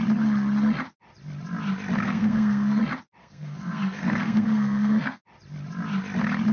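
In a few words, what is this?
rhinoceros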